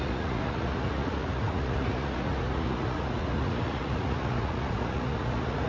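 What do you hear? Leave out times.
Running noise inside a JR East E233-3000 series commuter train's motor car (MT75 traction motors, Hitachi IGBT-VVVF inverter): a steady low rumble of wheels and running gear on the rails.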